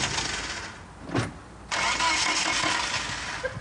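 Starter motor of an old UAZ ambulance van cranking the engine in two attempts that fade out without the engine catching, with a sharp click between them: the worn-out van is hard to start.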